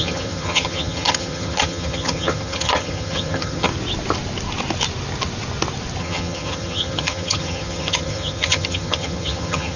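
A beagle gnawing on a piece of rawhide: irregular crunches and sharp clicks of teeth on the hide, with pauses between.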